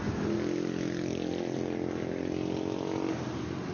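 Motor vehicle engine running with a steady hum that swells about half a second in and fades away near the end, over steady street noise.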